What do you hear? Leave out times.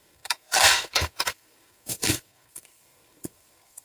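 Machete chopping wood.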